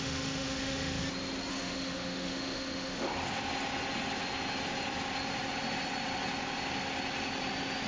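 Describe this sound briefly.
Hyd-Mech S-20A horizontal band saw running its automatic cycle after cycle start is pressed: a steady machine hum of pump and motor.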